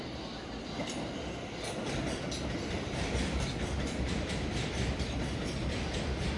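R142A subway train running on elevated track, a heavy rumble that grows louder about one and a half seconds in as the cars come alongside the platform, with repeated wheel clacks over the rail joints.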